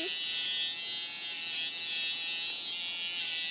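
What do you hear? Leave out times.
Corded electric hair clippers buzzing steadily as they cut through short hair.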